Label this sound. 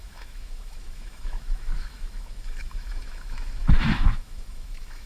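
kayak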